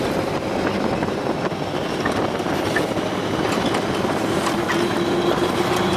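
Test Track ride vehicle running at high speed around the banked outdoor loop: a steady rumble of its tyres on the track along with rushing air, with a faint tone creeping up in pitch in the second half as it accelerates.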